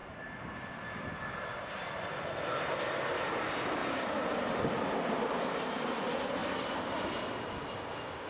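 Airbus A320-200 jet airliner on final approach passing low overhead: the engine noise and whine swell to a peak midway, the whine drops in pitch as it passes, then the sound fades. Wind gusts on the microphone near the end.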